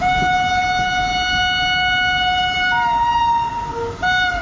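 Indian Railways electric locomotive's horn sounding: a long steady low blast, then a short higher note, then after a brief break the low blast again near the end. Train rumble runs underneath.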